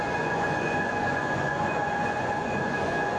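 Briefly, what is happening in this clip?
Overhead crane travelling with a Shinkansen car body slung beneath it, giving a steady whine that holds one pitch throughout, over the noise of a crowd.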